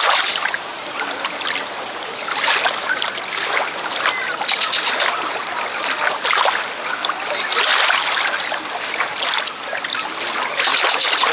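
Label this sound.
waves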